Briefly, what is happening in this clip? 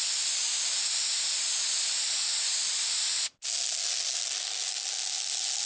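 Aerosol spray paint can shaken hard.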